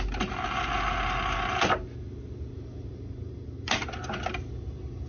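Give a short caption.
Nakamichi 480 cassette deck's transport keys clicking as they are pressed.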